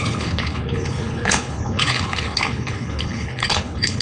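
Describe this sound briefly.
Ice cubes dropped by hand into a glass blender jar of milkshake, making a series of sharp, irregular clinks against the glass.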